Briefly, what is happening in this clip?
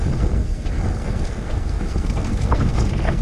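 Wind buffeting the microphone of a mountain bike descending fast on a dirt and rock trail, with a steady low rumble and frequent sharp clicks and knocks as the bike clatters over rough ground.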